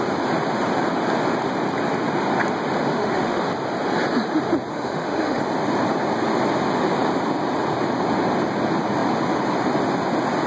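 Ocean surf breaking and washing up a sandy beach: a steady rushing.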